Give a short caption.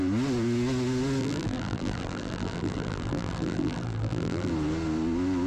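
Dirt bike engine running hard, its pitch rising and falling over and over as the throttle is opened and rolled off.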